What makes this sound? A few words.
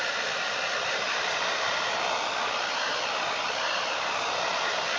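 hair dryer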